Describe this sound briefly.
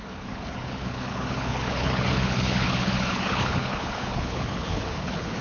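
City road traffic heard from a moving bicycle: motor vehicles running alongside and passing.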